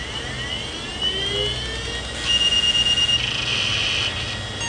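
A 386 PC powering up: a high whine rises in pitch over about two seconds as its hard drive spins up, then settles into a steady high whine with hiss.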